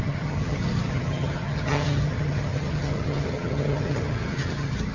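Diesel engine of a wheeled mobile crane running steadily with a low rumble while it holds the slung load.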